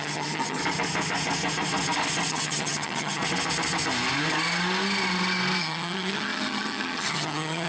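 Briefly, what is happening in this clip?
Fiat Uno Turbo's turbocharged four-cylinder engine revving hard through the gears, its pitch climbing and dropping with each shift.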